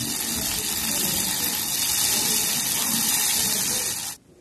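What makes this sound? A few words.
hiss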